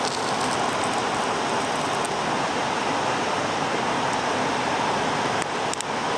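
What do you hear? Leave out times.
A river flowing, a steady rushing of water.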